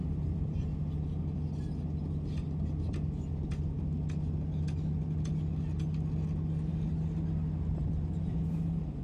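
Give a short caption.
Heavy diesel earthmoving machinery running steadily.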